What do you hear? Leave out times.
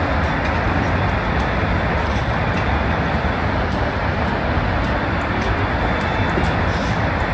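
Steady outdoor background noise: a low rumble with an even hiss over it, and no single event standing out.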